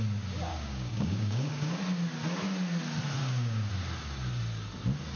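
Suzuki Swift's 1.3-litre G13BA four-cylinder engine with an aftermarket sport rear silencer, revving up and down several times, its pitch rising and falling.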